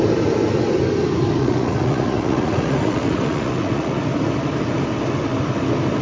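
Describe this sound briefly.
Mr. Heater MHC60FAV forced-air propane heater running with its burner lit, the fan blowing hot air and the flame making a steady, even rush.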